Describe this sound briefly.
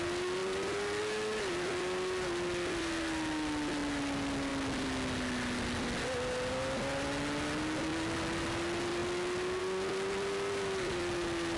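Sport motorcycle engine heard from a camera mounted on the bike, pulling hard around a race track over heavy wind rush.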